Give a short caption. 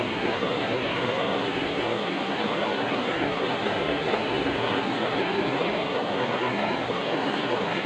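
Water rushing through a sluice gate and over a low concrete weir: a loud, steady rush of churning white water.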